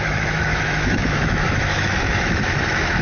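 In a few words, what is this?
car engine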